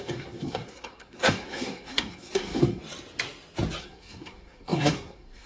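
Cardboard and paper packaging rustling and scraping as a product box is pulled out of a cardboard shipping box. The sound comes in a string of irregular short rustles and scrapes.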